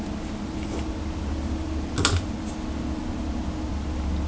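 Light plastic clicks and taps from a small plastic lip balm pot and its lid being handled, with one sharper click about two seconds in, over a steady low hum.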